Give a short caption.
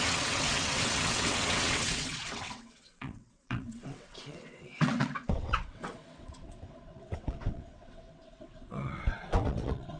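Water running steadily from a bathtub spout into the tub, as a single-handle Moen valve with a freshly fitted 1225B cartridge is tested.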